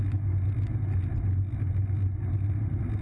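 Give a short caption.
Steady loud low rumble of a bicycle riding on a wet paved path, with wind and road vibration picked up by the seat-mounted GoPro Hero 2.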